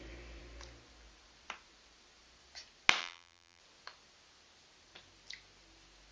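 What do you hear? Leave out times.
Hands striking and tapping together: a handful of sharp, separate clicks.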